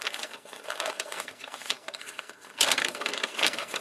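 Brown kraft paper bag crinkling and rustling as it is unfolded by hand. It grows louder about three seconds in.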